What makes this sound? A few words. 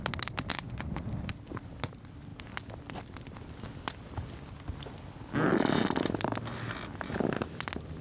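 campfire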